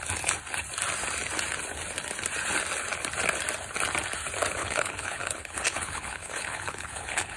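Clear plastic zip-top bag crinkling and rustling as wet cement is kneaded and squished inside it by hand, a continuous irregular rustle.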